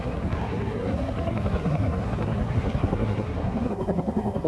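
Bell UH-1 "Huey" helicopter's rotor beating steadily in a rapid, even thudding, with a faint steady hum above it.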